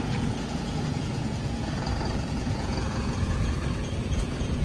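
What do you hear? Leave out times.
Heavy diesel engine idling: a steady, low, slightly uneven rumble.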